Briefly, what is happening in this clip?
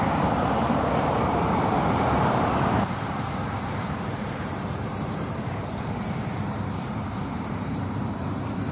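A steady, high-pitched chorus of night insects such as crickets.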